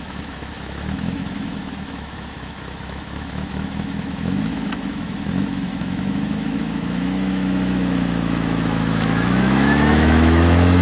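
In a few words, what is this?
car engine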